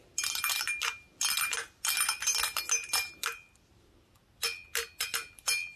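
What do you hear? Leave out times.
Wooden toothpicks held in gloved fingers tapping a large glass beer stein in quick, irregular flurries. Each tap leaves a short, high glassy ring.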